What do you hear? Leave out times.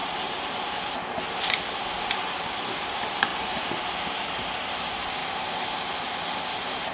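Pneumatic cable flag-labeling machine working over a steady hiss.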